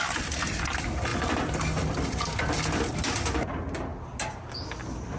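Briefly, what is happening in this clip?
Handling noises of a propane cylinder being set in place under a gas grill and its regulator hose being connected.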